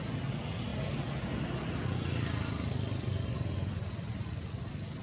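Steady, loud background rumble, heaviest low in pitch, with a hiss above it and no distinct events.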